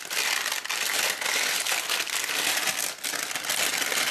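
Clear plastic packaging and paper wrapping crinkling steadily as they are handled, a dense run of fine crackles that goes on without a break.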